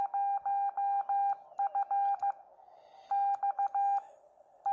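Morse code sidetone from a transceiver: a steady beep near 800 Hz keyed on and off by a Bencher BY-1 iambic paddle. It sends part of the call sign M0FXB: five long dashes, then two groups of four beeps, and a fourth group starting near the end.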